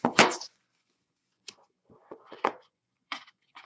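A cardboard trading-card box being handled on a table. A couple of knocks come right at the start, then scattered light taps and scrapes as its lid is worked off.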